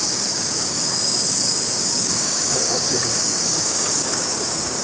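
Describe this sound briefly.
Shallow river water flowing.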